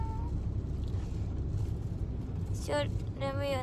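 Steady low rumble of engine and road noise inside a car's cabin. In the last second a woman's voice comes in, high-pitched and drawn out.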